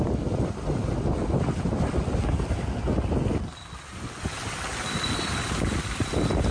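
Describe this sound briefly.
Wind buffeting the microphone and road noise from a vehicle moving along a wet road.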